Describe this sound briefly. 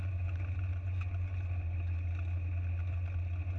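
Side-by-side UTV engine running steadily at a constant drone while driving over loose river rock, with faint scattered ticks of stones under the tyres.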